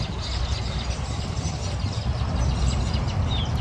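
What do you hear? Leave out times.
Wild birds chirping with short, repeated calls, over a steady low background rumble.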